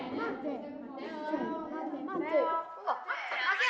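Indistinct chatter of several children's voices overlapping in a classroom, with no clear words.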